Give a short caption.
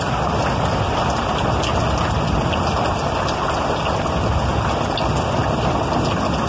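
Thunderstorm: rain falling steadily throughout.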